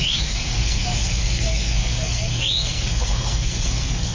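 Outdoor ambience with a faint low rumble, and twice a short, high chirp that rises in pitch, about two and a half seconds apart, from an unseen small animal.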